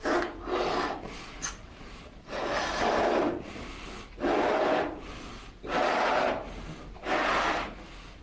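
A person blowing up a latex balloon by mouth: a series of about six hard breaths into it, each lasting up to a second, with short pauses between.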